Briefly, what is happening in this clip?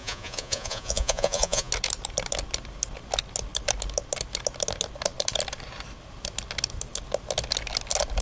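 Fast typing on a split ergonomic keyboard whose keys are mouse switches under 3D-printed plastic keycaps: a rapid, irregular run of small clicks with a few short pauses.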